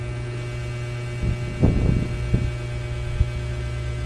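A steady low hum, with a few faint short knocks about halfway through.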